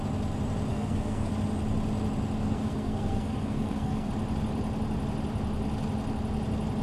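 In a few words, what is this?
bus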